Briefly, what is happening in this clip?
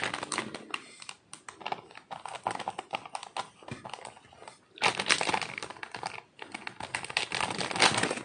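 Plastic packaging of a diamond-painting kit crinkling and rustling as it is held and written on with a marker. The sound comes in irregular bursts of faint crackles with short pauses between them.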